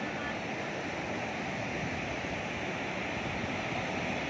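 Ocean surf breaking on a beach: a steady, even rush of waves.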